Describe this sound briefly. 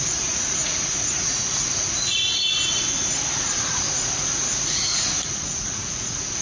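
Insects droning with a steady high-pitched tone, under a low rumble.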